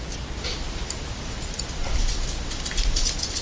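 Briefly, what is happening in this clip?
Scattered light clicks from a computer mouse and keyboard.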